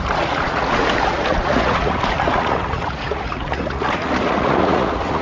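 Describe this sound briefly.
Small waves lapping and splashing against a shallow coral reef shore, a steady wash that swells and eases gently.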